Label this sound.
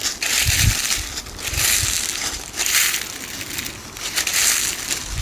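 footsteps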